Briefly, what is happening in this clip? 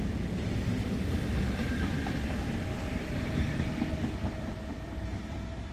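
Hitachi Rock ETR421 double-deck electric train pulling out and running past: its traction motors whine in a rising pitch as it gathers speed over a rumble of wheels on rail.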